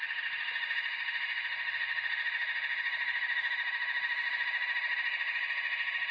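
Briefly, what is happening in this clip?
Blade Nano S3 micro RC helicopter hovering: a steady high whine from its electric motor and spinning rotors.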